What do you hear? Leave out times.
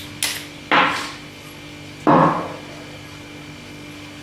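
Aluminium flashlight body being unscrewed and handled: a few light clicks.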